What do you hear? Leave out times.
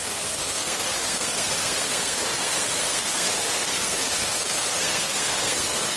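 Sullair 185 CFM portable air compressor running.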